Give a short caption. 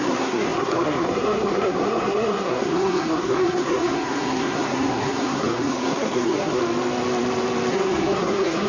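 Quadcopter drone's electric motors and propellers whining.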